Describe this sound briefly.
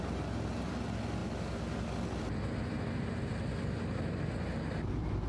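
Asphalt paver's diesel engine running steadily and loud, a low hum with overtones.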